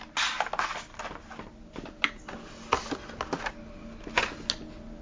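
Hot Wheels carded die-cast cars in plastic blister packs being handled: irregular plastic clicks and brief crinkling rustles.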